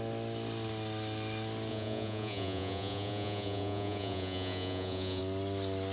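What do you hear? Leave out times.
Brush cutter's small engine catching and settling to idle.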